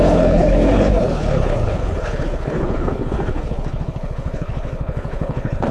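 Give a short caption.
KTM Duke 125 single-cylinder engine pulling the bike over a rough gravel track.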